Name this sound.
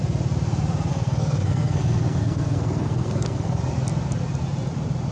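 engine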